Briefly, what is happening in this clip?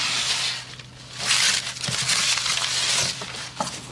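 Paper and cardboard rustling and crinkling as hands rummage through a cardboard box and lift out a torn paper envelope, coming in a few bursts with pauses between.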